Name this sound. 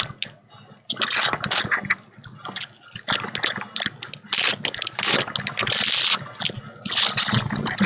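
pack wrapper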